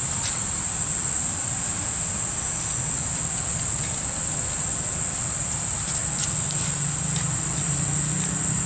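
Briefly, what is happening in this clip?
A steady, high-pitched insect drone holds one pitch throughout, over a louder low rumble that swells and fades.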